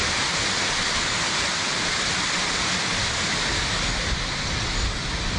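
Loud, steady rushing of a mountain stream's water, cutting off abruptly near the end.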